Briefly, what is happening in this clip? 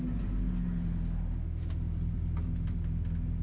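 Race car's engine idling, heard from inside the stripped cabin.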